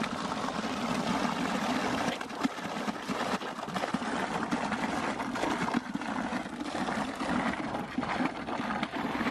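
Water pouring steadily from a spout and splashing into a shallow concrete channel, a continuous rushing splash.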